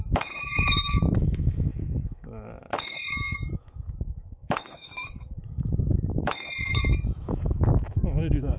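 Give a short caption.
Pistol shots, about five of them, each followed at once by the high ringing clang of a steel target being hit.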